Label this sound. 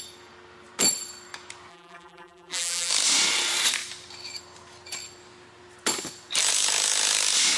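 impact wrench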